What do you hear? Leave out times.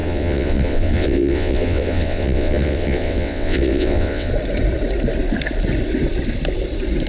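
Muffled underwater sound from a submerged camera: a steady low rumble and gurgle of water moving around it, with a few faint clicks.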